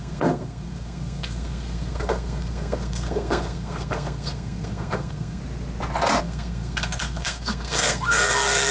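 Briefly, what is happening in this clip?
Two short hisses of clipper-blade coolant spray with scattered clicks and taps of grooming tools.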